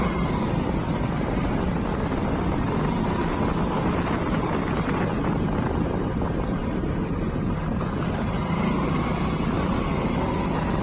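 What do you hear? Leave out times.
Steady rush of wind on the microphone over a motorbike's engine running as it rides along a town road, with other traffic around.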